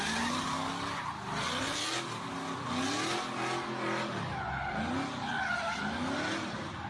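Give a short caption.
Car engine revving hard and repeatedly bouncing off its rev limiter, pitch climbing and falling over and over, while the spinning rear tyres screech and skid through continuous drifting.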